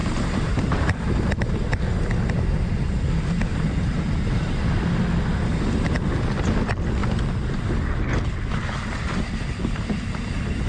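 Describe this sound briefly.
Mountain bike rolling along a dirt singletrack, with the low rumble of its tyres on the trail and wind rushing over the microphone.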